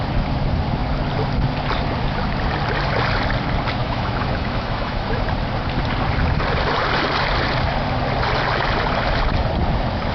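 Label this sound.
ship engine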